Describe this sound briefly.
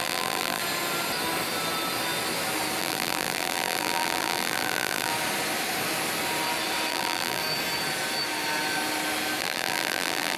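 Angle grinder with an extra-thin cut-off disc cutting through a thick steel bar: a continuous loud, high whine over a hissing grind.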